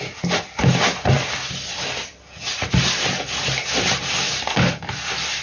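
Soft yeast dough being kneaded by hand in a plastic bowl: irregular slaps of the dough with rubbing and scraping in between, the loudest slap about four and a half seconds in.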